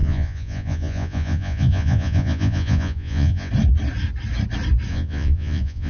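A dark blue oil pastel rubbed back and forth on construction paper while colouring in an area, making a soft scratchy rubbing in quick, repeated strokes.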